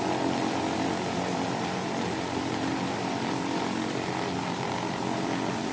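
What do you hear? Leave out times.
Pratt & Whitney R-1830 Twin Wasp radial engine of a Douglas C-47B Dakota running steadily during a ground run, a loud, even drone with no change in speed.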